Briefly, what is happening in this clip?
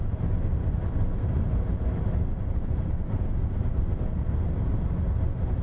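Cab interior of a 2009 Kenworth T800 semi truck cruising on the highway: the heavy diesel engine drones steadily under a low rumble of tyre and road noise.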